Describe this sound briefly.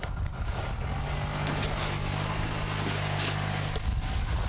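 Snowmobile running steadily across lake ice while towing a plastic sled, with the sled's runners scraping and rattling over the snow and wind rumble on the microphone.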